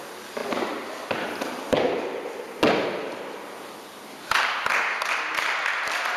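Gymnast's feet striking a sprung gymnastics floor during a tumbling pass: four hard, echoing thuds over about three seconds. About four seconds in, applause breaks out and stops suddenly near the end.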